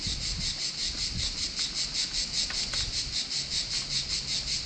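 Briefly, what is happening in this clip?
Cicadas singing, a steady rapid pulsing buzz, with a few low thumps of wind or handling on the microphone.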